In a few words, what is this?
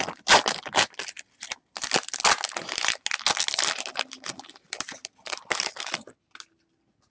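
foil wrapper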